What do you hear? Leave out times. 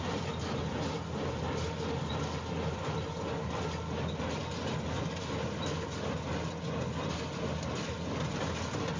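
Shaktiman square baler running while picking up and baling straw: a continuous rapid mechanical clatter over a steady machine drone.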